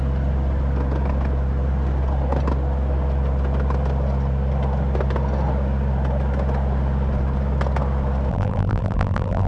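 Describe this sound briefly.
A small engine running at a steady speed with an even low hum and a thin steady whine above it, faint clicks scattered over it.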